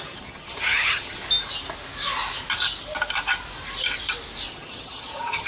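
A steel spanner scraping and clinking against a bolt and the metal head of a mortising machine as it is fitted and turned. A rub comes about half a second in, then a quick run of sharp metallic clicks in the middle. Faint birdsong runs behind.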